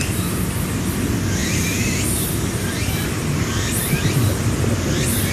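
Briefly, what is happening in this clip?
Outdoor ambience.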